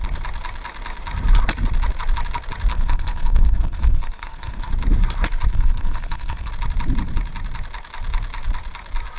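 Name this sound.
model engine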